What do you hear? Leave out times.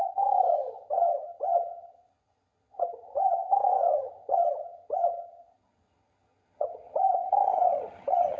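Spotted dove cooing.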